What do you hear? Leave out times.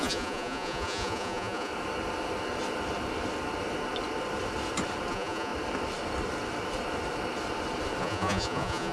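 A steady mechanical hum runs throughout, with a few short sharp clicks and taps over it.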